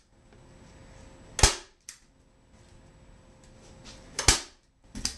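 Manual staple gun driving staples through fabric into a chair seat board: two loud sharp snaps about three seconds apart, with a few fainter clicks between them.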